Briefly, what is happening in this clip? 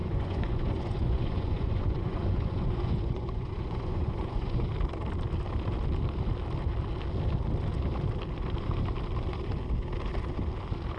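Mountain bike descending fast on a dirt and gravel road: wind buffeting the microphone and tyres rumbling over the surface, with frequent knocks and rattles from the bike over bumps.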